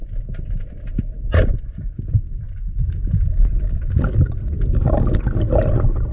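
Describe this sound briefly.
Underwater sound from a diver's camera housing: a muffled low rumble of moving water with bubbling and scattered sharp clicks.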